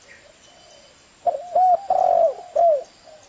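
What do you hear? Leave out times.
Spotted dove (tekukur) cooing.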